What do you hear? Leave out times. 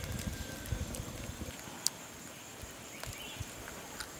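Wood campfire crackling, with scattered sharp pops, over a faint steady high hiss.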